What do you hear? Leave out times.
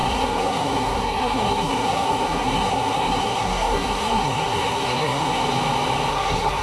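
T-45 Goshawk jet trainer in flight: its Rolls-Royce Adour turbofan and the rush of air over the airframe make a loud, steady noise with a constant mid-pitched hum.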